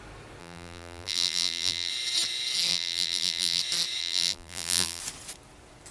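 Small handheld rotary tool (mini drill) running with a high-pitched whine as its fine bit works the PLA plastic of a 3D-pen figure, for about three seconds starting a little over a second in. Two shorter bursts of sound follow near the end.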